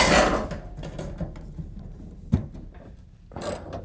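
A fuel pump and pickup assembly clattering and clicking as it is slid into the opening of a fuel tank, loudest right at the start, with scattered small clicks, one sharp knock about two and a half seconds in and a brief scrape near the end.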